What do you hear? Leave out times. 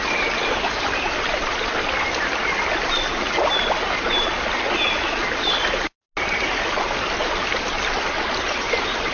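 Steady rush of a running stream, with birds chirping in short repeated series now and then.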